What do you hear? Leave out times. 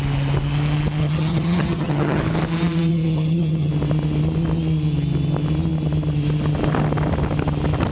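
Quadcopter's electric motors and propellers running with a steady pitched buzz.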